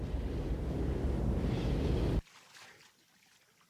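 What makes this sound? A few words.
TV static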